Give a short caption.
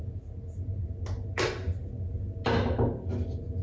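Small items being handled.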